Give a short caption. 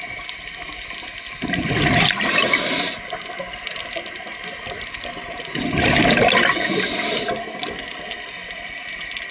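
Scuba regulator exhaust bubbles rushing and gurgling, heard underwater.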